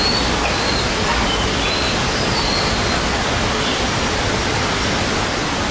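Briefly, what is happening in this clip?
Steady outdoor background noise that eases slightly.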